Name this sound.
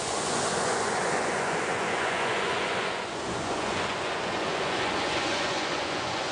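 surf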